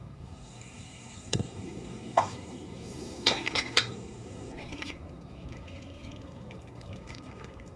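Metal camping cookware clinking and knocking as a pot and its parts are handled at a small gas stove: a few separate sharp clinks, with a quick cluster about three seconds in.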